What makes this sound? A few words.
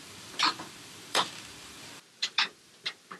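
clicks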